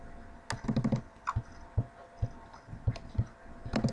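Irregular clicks of a computer mouse and keyboard, about seven spread over a few seconds, over a faint steady hum.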